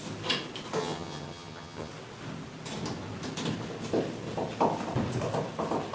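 Scattered light clicks and small knocks of a screwdriver and PVC pipe fittings being worked by hand, fastening the pipe in place, with more of them in the second half.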